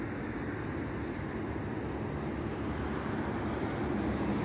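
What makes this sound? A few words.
airliner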